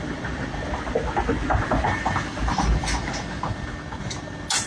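Tow truck hookup gear giving scattered light clinks and knocks while a car is hooked up, over faint street traffic noise, with one sharp click near the end.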